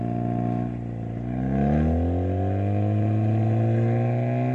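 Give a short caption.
Honda Brio's 1.2-litre four-cylinder engine through an aftermarket NDK full exhaust system (downpipe, front pipe, loop resonator, DK 01 v2 muffler), free-revved while standing still: loud.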